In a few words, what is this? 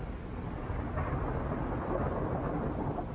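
thunder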